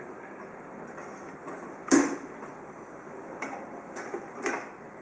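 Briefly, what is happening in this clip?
Sharp clicks and knocks of display-stand parts being fitted together on the upright pole.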